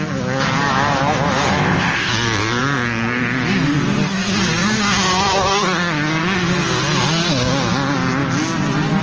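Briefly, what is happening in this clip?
Several two-stroke motocross bikes racing, their engines revving up and down in overlapping waves as riders brake into and accelerate out of a corner.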